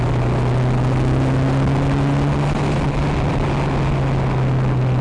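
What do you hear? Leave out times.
Race car's engine heard from inside the cabin, loud and running at fairly steady revs.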